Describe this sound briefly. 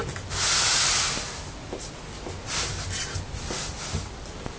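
A cardboard board scraping and sliding across a cutting mat as the vacuum engine model on it is turned by hand.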